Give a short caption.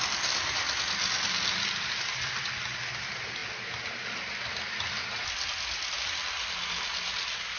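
Jouef model train with a 231 K steam locomotive model running on the layout's track: a steady whirring, rattling hiss of motor and wheels on rails.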